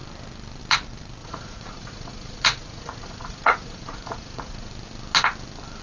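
Sharp clicks at irregular intervals: four loud ones about a second or two apart, with fainter ticks in between.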